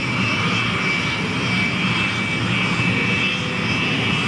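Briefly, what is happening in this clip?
Military jet engine running on the ground: a steady high whine over a rushing roar.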